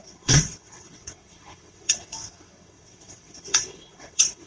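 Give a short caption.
A flat metal spatula pressed down through soft steamed dhokla, its edge clicking against the steel plate beneath as the dhokla is cut into pieces. About six sharp clicks at irregular intervals.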